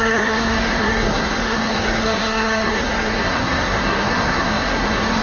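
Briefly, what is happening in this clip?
Air rushing past the camera of a radio-controlled model airplane gliding with its motor off.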